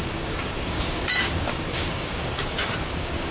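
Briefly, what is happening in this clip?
Fish-cutting tools handled while filleting an eel: a few light clicks of a knife and metal tweezers on a plastic cutting board.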